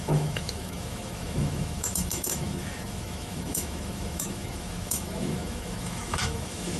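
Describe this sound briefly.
A scattered run of light, sharp clicks.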